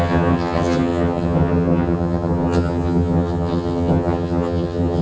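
Thunder rumbling in a long, low roll that sets in suddenly at the start, over rain and hail pattering on the GoPro's housing.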